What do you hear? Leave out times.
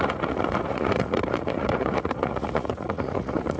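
Cruise-ship tender boat under way, its engine running steadily beneath heavy wind buffeting on the microphone.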